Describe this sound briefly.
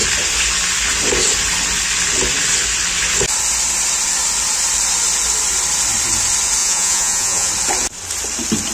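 Pork chops and onion frying in a pan, a steady sizzle.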